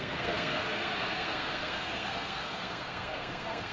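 Steel roller coaster train of a Premier Rides launched coaster running along its track overhead: a steady rushing noise that swells about half a second in and holds, with voices faintly underneath.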